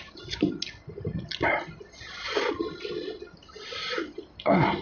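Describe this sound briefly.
Close-up wet eating sounds: chewing, lip-smacking and sucking on mutton curry and marrow bones. Short irregular smacks run throughout, with a few longer, louder slurps.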